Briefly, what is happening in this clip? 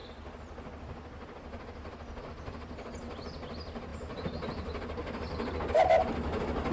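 Talyllyn Railway narrow-gauge train approaching and passing close by: a rumble builds.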